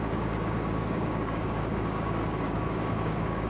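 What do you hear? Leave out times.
Cessna 150's four-cylinder Continental O-200 engine and propeller droning steadily on final approach, heard inside the cabin.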